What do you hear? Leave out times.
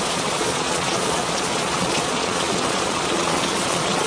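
Steady rain falling: a dense, even hiss with a fine patter of drops.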